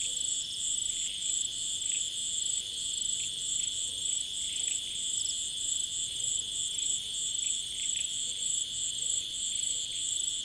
Koforidua, Ghana - Suburban Ghana Soundscapes 2
A part of field recordings for soundscape ecology research and exhibition.
Rhythms and variations of vocal intensities of species in sound.
Recording format AB with Rode M5 MP into ZOOM F4.
Date: 19.04.2022.
Time: Between 10 and 12 PM.
New Juaben South Municipal District, Eastern Region, Ghana